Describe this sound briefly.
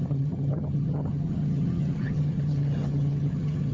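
First-generation Toyota Sequoia's V8 engine running at low crawling revs as the SUV works over rocks, its note stepping up and down with the throttle. Scattered knocks and crunches of tyres rolling over loose stone run throughout.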